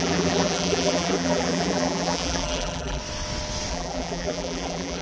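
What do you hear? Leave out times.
Pressure washer jet spraying a steel wheel and tyre, rinsing off pink wheel-cleaner foam.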